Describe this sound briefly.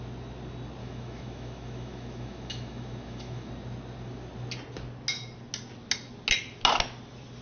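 Metal spades mixing ice cream on a cold stone plate: scattered sharp taps and clacks of metal on the slab with quieter scraping, coming in clusters, over a steady low hum.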